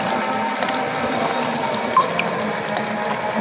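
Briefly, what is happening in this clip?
A pot of aloo gobhi chicken curry simmering: a steady, soft, watery hiss.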